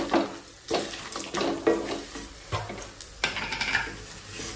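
Wooden spatula stirring and scraping a dry roasted mix of coconut pieces, red chillies and lentils around a non-stick kadai: soft, irregular scrapes and knocks a few times a second.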